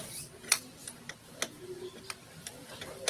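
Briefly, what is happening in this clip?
Irregular sharp metallic clicks and taps of a hand wrench working the bolt on an SC Project slip-on muffler's mounting bracket, during removal of its silencer insert.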